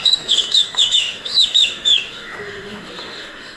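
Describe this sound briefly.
A group of three-week-old chicks cheeping.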